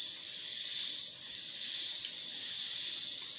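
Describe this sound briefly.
Steady, high-pitched insect trilling that runs unbroken, with a fainter, lower-pitched band beneath it.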